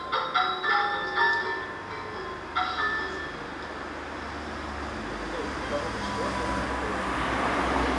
berlin: bürknerstraße - bring it back to the people: nearby aporee project room
transistor radio on the pavement during udo noll's pirate radio transmission of the aporee john cage birthday event on fm 98,8 and the performance of 4'33 at aporee project room (here you hear excerpts of the film "4 american composers. vol. 1: john cage" directed by peter greenaway in 1983)
bring it back to the people: september 5, 2012